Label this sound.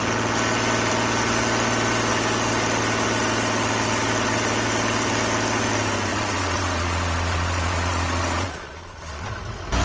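tractor engine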